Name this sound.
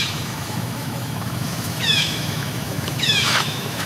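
monkey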